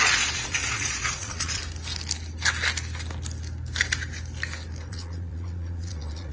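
Aluminium foil being crumpled by hand into a ball: dense crinkling, loudest at first, thinning out into scattered sharp crackles.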